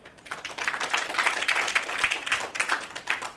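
Audience applauding: clapping builds about half a second in, is fullest through the middle, and thins out near the end.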